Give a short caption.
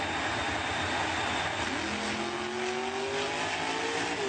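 Jet-powered semi truck's jet engines running with their afterburners lit.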